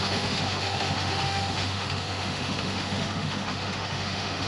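Swaraj 843 XM tractor's three-cylinder diesel engine running steadily under load, driving a rotavator through wet paddy mud.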